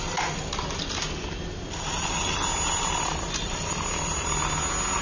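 Small electric motor of a wired toy shovel loader, driven from its remote, starting up about one and a half seconds in and running with a steady buzzing whir. A sharp click comes shortly before, about half a second in.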